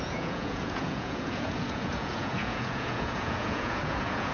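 Steady road traffic noise of cars running and passing: an even rumble and hiss with no distinct events.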